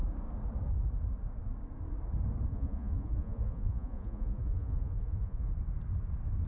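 Low, continuous rumble of a four-engined Boeing 747 on final approach, heard from some distance out with most of the sound in the deep bass.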